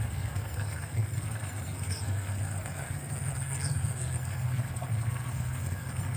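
Open-air ambience with no one speaking: a steady low rumble, a faint high insect-like whine with light ticking, and two brief high chirps about two and four seconds in.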